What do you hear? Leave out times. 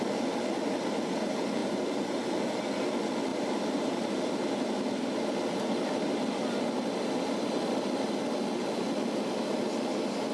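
Steady cabin drone of a Lockheed L-188 Electra's four Allison 501 turboprop engines and propellers in flight, an even, unchanging noise with a few faint steady whining tones above it.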